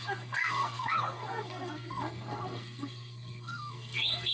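Newborn German Shepherd puppies whining and squealing in short, high cries that rise and fall. Three loud cries come in the first second, then fainter ones, and a sharp high squeal near the end.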